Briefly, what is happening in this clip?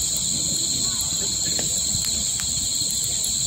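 A steady, faint chorus of chirping night insects in two high, even bands, with scattered sharp pops and crackles from burning firewood.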